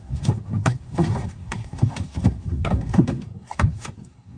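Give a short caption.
A fish and a nylon gill net being handled in a wooden dugout canoe.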